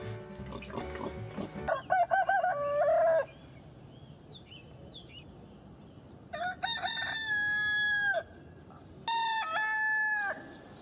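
Roosters crowing three times: about two seconds in, about seven seconds in, and about nine seconds in, each a long crow. Faint high chirps of small birds are heard between the first and second crow.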